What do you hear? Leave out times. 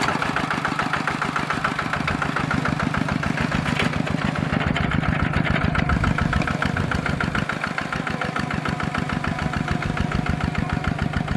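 Kubota RT140 single-cylinder diesel engine of a two-wheel walking tractor running under load as it pulls a plow through rice-field soil, a rapid, steady chugging.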